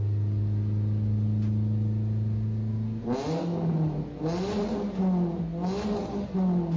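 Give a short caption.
Daihatsu Terios's four-cylinder engine revving through an aftermarket exhaust with a replacement header and SVG resonator: two quick blips.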